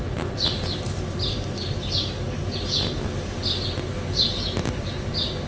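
A small bird chirping over and over, one short, high, falling chirp roughly every two-thirds of a second, sometimes two close together, over a steady low background rumble.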